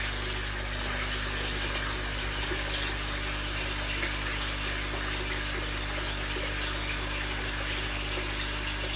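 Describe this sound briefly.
Steady rush of running water over a low, even pump hum, from the pond's pump and water flow.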